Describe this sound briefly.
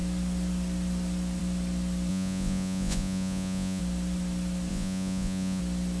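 Loud, steady electrical hum with no other sound, on the audio track of a blank stretch of videotape. There are a few faint clicks.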